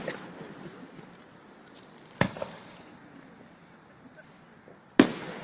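Distant fireworks going off: three sharp bangs, one right at the start, one about two and a half seconds in and one near the end, each trailing away in an echo, with a smaller pop after the first two.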